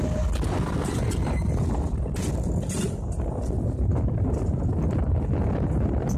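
Zipper carnival ride in motion, heard from inside a tumbling rider's cage: a steady loud rumble of wind and ride machinery, with the cage clattering sharply a few times about two and a half seconds in and again near the end.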